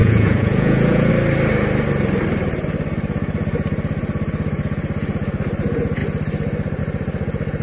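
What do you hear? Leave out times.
Small motorbike engine running as it rides along a lane, its pitch dropping and climbing again several times as it slows and picks up speed.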